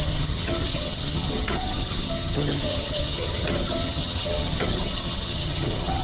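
Chopped onions frying in hot oil in a kadai, stirred with a wooden spatula: a steady sizzle with light scraping of the spatula on the pan.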